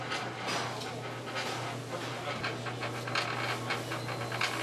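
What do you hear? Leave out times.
Steady low machine hum with irregular clicks, taps and knocks of kitchen work on top.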